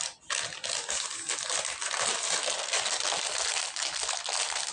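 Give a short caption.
Plastic bag crinkling and rustling as it is handled, a dense, continuous crackle.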